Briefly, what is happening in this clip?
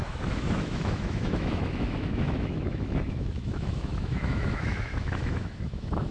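Strong gusty wind buffeting the microphone in a heavy low rumble that rises and falls, with small waves lapping on a gravel shore underneath.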